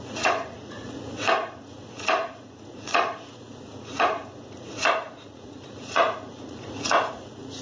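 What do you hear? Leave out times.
Kitchen knife chopping vegetables on a wooden cutting board.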